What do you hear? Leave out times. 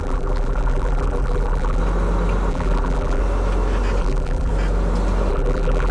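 Semi truck's diesel engine heard from inside the cab: a steady low drone as the truck pulls slowly through a turn.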